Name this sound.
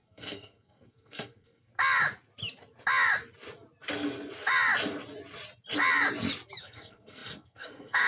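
crow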